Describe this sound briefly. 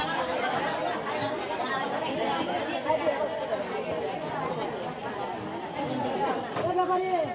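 Overlapping chatter of several voices, with a few sharp knocks scattered through it from a blade chopping fish.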